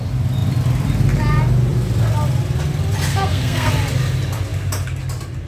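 A low rumble that swells and then fades away near the end, with a few brief snatches of voice over it.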